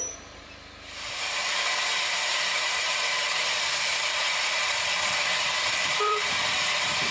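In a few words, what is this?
steam train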